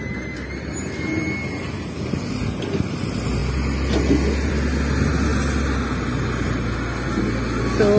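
A vehicle or machine engine running, a low steady hum that grows louder from about halfway through, over a continuous outdoor rumble.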